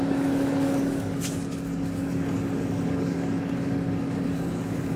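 Car driving, heard from inside the cabin: a steady engine drone over even road noise.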